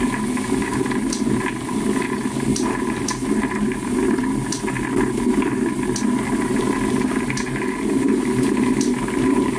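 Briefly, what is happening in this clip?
Motorized firework star roller running: the stars tumbling in the spinning drum make a steady rushing rattle over the motor's even hum. A light tick repeats at an even pace.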